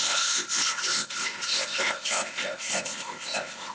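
Whetstone stroked along the edge of a peened Austrian Schröckenfux hand-scythe blade: stone scraping on steel about three times a second, growing fainter near the end. A light honing of the cutting edge with the end of the stone.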